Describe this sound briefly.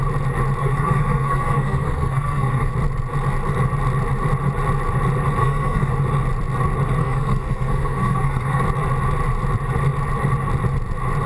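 Steady wind rush and road rumble picked up by a handlebar-mounted action camera on a road bike riding along a paved path, with an even low hum underneath.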